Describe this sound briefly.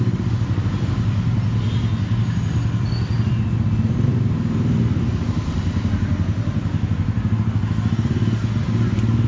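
Busy street ambience: motorbike traffic running by, with a steady low hum underneath and people talking in the background.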